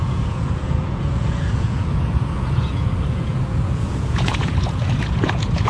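A hooked barracuda thrashing at the surface, with a run of sharp splashes and clicks starting about four seconds in, over a steady low rumble.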